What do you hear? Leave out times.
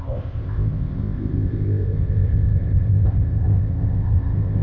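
Tram pulling away.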